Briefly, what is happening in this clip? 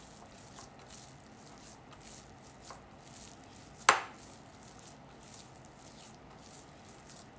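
Hands kneading soft bread dough in a glass mixing bowl, working butter in: irregular soft squishing and slapping sounds over a steady low hum.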